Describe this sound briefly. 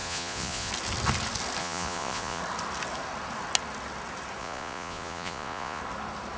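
Bicycle tyres rolling over a fine gravel path.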